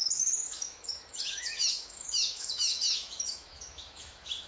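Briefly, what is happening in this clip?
Several wild Brazilian songbirds singing at once: overlapping phrases of quick chirps and fast trills, with a few short pauses.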